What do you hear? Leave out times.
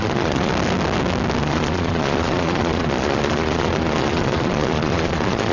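Open-wheel race car's engine running hard, heard from onboard with heavy wind rush over the microphone.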